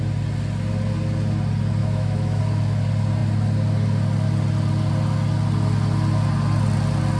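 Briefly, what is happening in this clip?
Riding lawn mower's engine running steadily as the mower drives across the lawn.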